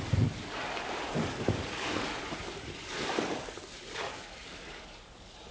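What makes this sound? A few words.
breathing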